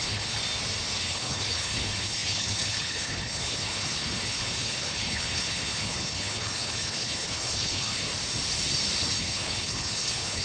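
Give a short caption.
Long freight train's cars rolling steadily along curving track, a continuous rumble and clatter of wheels on rail.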